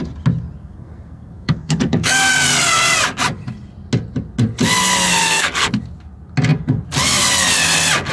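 Red cordless electric screwdriver driving home the bolts that mount the window regulator and its motor: two whirring runs of about a second each, a few seconds apart, with short clicks and knocks in between.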